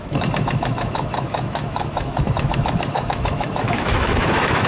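Mamod SP4 toy steam engine starting to run about half a second in, then chuffing rapidly and evenly. A louder hissing rush builds near the end.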